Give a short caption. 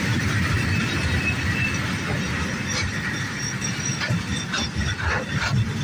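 Freight train's open wagons rolling past.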